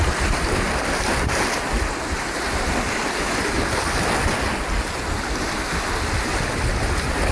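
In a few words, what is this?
lake waves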